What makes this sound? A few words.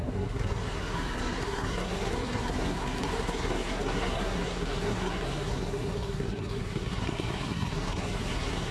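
engine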